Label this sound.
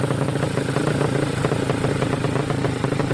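motorcycle engine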